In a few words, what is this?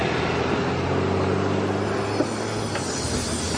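traffic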